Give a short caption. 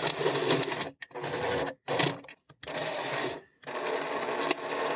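Cordless drill-driver running in a string of short bursts.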